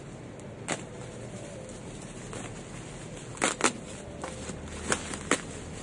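Plastic bubble wrap being handled and pulled open, giving a few sharp crinkling cracks, the loudest a close pair about midway, over a steady background noise.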